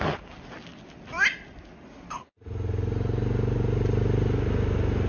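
A baby squealing twice, then, after a sudden cut about two and a half seconds in, the steady low running of a motorbike engine heard from the moving bike, with wind noise on the microphone.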